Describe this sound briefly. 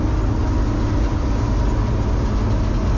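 Bizon combine harvester running steadily while harvesting wheat: a continuous engine and machinery drone with a steady high whine over it.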